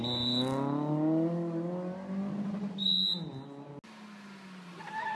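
Rally car engine revving hard, its note climbing steadily as the car accelerates out of the corner, then a short squeal of tyres near the end.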